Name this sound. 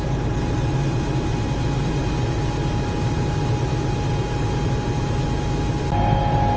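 helicopter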